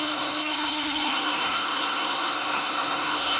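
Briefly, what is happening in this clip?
Electric air pump running steadily, blowing air into a twin air mattress with an even whirring hum and rush of air.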